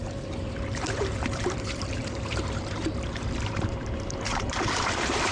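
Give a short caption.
Water splashing and lapping at a small fishing boat, over a steady low rumble and a faint steady hum.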